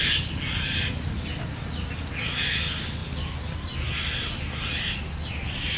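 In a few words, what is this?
bird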